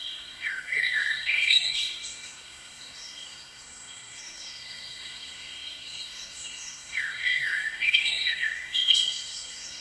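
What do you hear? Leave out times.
Songbirds singing.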